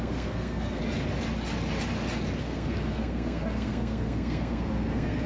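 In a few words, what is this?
carnival crowd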